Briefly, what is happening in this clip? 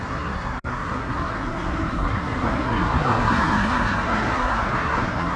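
City street traffic: a steady hum of cars on the road.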